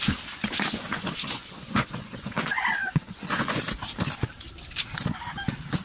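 Metal parts of a Makita electric planer being handled during disassembly: scattered sharp clicks and clinks of the blade, clamp plate and screws, with a short jangling rattle a little past halfway.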